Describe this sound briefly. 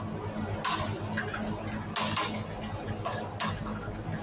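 Pie shallow-frying in olive oil in a pan: the oil sizzles faintly and spits with irregular sharp pops.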